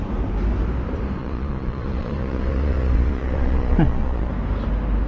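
Road traffic on a town street: cars passing with a steady low rumble that swells in the middle and then eases.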